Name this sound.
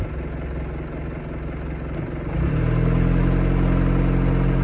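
van engine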